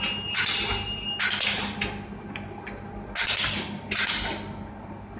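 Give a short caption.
Handheld fiber laser welder tack-welding stainless steel sheet.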